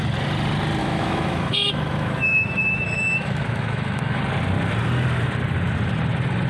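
Motorcycle tricycle engine running steadily in traffic, heard from inside the sidecar. A short vehicle horn beep sounds about one and a half seconds in, followed by a brief high-pitched tone about a second later.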